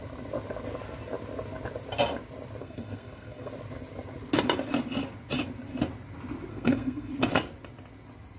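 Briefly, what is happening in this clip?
Covered stockpot of soup boiling, a steady bubbling hiss.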